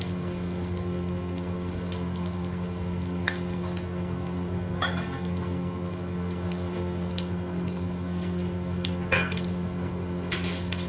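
Whole spices, cumin seeds and asafoetida sizzling in hot oil in a pan for a tadka (tempering), with a metal spoon clinking against the pan a few times while stirring, over a steady low hum.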